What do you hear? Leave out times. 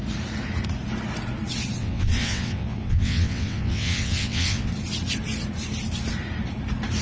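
Hands rubbing and smoothing kraft-paper envelopes flat against a cutting mat, pressing a wet-glued envelope into place.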